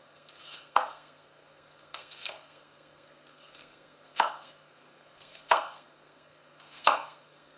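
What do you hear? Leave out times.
Global santoku knife dicing a half onion on a wooden cutting board: a string of crisp cuts, each ending in a knock of the blade on the board.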